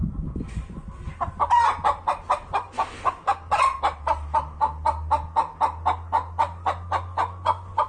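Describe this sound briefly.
Domestic hens clucking in a fast, steady run.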